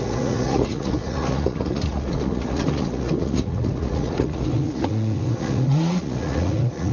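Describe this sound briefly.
Toyota off-road 4x4's engine revving hard, heard from inside the cab, its pitch climbing and dropping again and again as the driver accelerates through mud. Mud clods and bumps knock and spatter against the body throughout.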